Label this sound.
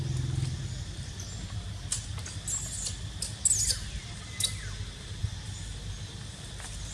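leaf rustle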